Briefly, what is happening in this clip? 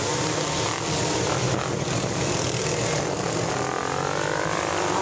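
Motorcycle engines accelerating; one engine's pitch climbs steadily, drops back at each gear change and climbs again, several times over. Underneath runs a steady rush of wind and road noise.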